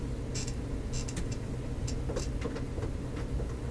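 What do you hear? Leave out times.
A steady low rumble and hum of background noise.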